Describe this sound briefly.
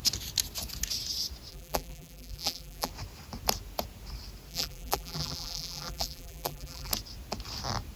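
Ballpoint pen writing kanji on paper: faint scratching strokes with many small ticks.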